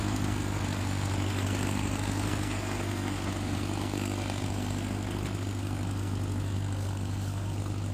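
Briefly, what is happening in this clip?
Vintage farm tractor engine running steadily under load as it pulls a working corn picker through standing corn, a constant low hum with the picker's machinery clatter over it.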